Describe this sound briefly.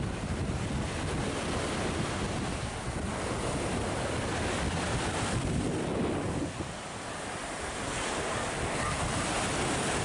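Sea surf breaking and washing on a sandy beach in a strong wind, with wind buffeting the microphone as a low rumble.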